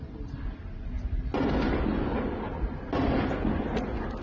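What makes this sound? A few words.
explosion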